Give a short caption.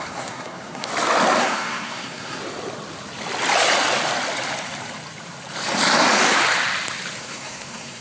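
Small waves lapping on a pebble shore.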